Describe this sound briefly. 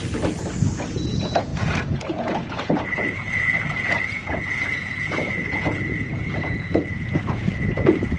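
Small boat drifting, with water lapping and knocking against the hull and wind on the microphone.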